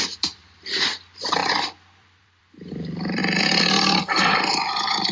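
Recorded tiger sound, as played by Google's 3D augmented-reality tiger: three short huffs in the first two seconds, then, after a brief pause, one long roar of about three seconds.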